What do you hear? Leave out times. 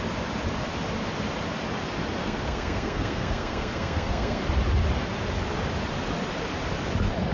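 Steady rush of a rocky mountain stream, water tumbling over stones.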